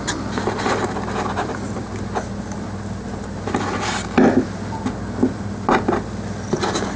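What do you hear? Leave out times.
Small handling noises of hands working fine wire and a small pointed tool against a dollhouse ceiling board: faint rustling and scratching.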